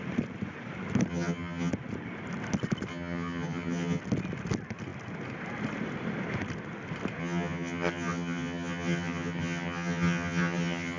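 Moped ride: a small scooter engine running under constant rumbling, crackling wind buffeting on the phone's microphone.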